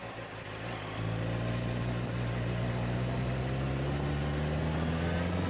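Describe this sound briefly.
Wind rushing over the microphone of a moving Suzuki GSX-R600 sport bike, its inline-four engine low underneath.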